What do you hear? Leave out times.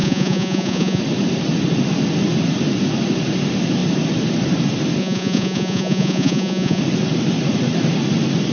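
Steady, loud low cabin roar of a Boeing 737-300 in flight, heard from inside the cabin at a window beside its CFM56-3 turbofan engine.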